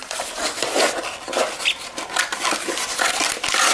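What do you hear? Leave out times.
Cardboard mailer box being handled and opened by hand: flaps rustling and scraping.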